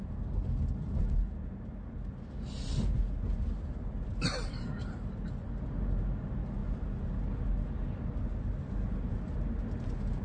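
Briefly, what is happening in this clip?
Steady road and engine rumble of a car driving, heard from inside the cabin.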